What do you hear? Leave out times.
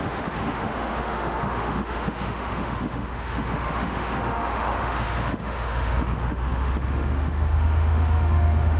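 KiwiRail DC-class diesel-electric locomotive, with an EMD 12-645 engine, passing close by at the head of a freight train.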